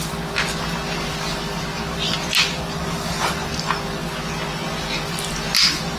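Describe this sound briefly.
Close-up eating sounds from a person chewing food eaten by hand: wet chewing with short sharp lip smacks and mouth clicks.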